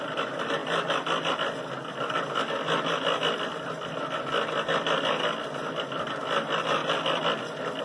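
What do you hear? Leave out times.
Electric cement mixer converted to a carrot washer, running with its drum tumbling carrots and water against rubber plucker fingers.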